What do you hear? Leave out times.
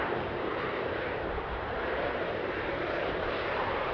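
AV-8B Harrier II's Rolls-Royce Pegasus vectored-thrust turbofan holding the jet in a hover.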